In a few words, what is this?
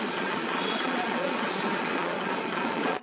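air compressor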